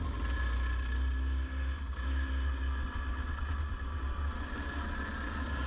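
Go-kart's two-stroke engine running on track, heard through the driver's helmet camera with a strong, steady low rumble.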